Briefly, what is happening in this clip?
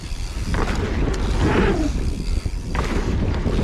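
Mountain bike riding on a trail.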